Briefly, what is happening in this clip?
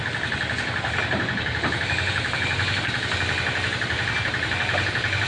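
Steady, high, rapidly pulsing insect trill over a low steady hum, with a few small clicks and rustles from goats tearing at and chewing leafy branches.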